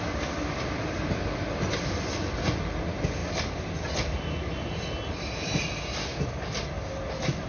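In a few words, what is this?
passenger train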